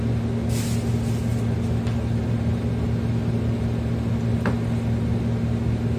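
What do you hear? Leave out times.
A steady low hum made of two constant low tones, with scattered light clicks and knocks from kitchen work while ingredients are being prepared.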